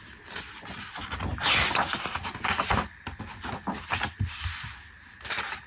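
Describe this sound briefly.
Pages of a K-pop album's photobook turned by hand: several separate paper swishes and rustles as pages flip and hands brush over them.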